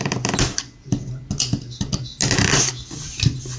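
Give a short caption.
Knife blade cutting the seal and wrap on a cardboard trading-card box, with the box being handled: intermittent scrapes and taps.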